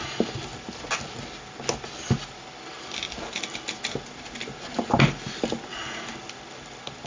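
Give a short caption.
Hand wire cutters biting through heavy 2-gauge battery cable: scattered sharp snaps as the jaws cut into the insulation and copper strands, with short scraping, rustling stretches as they are worked side to side.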